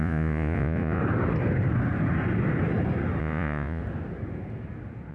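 Steady in-flight airliner cabin noise, an even low rumble and hiss. It fades out over the last two seconds to silence.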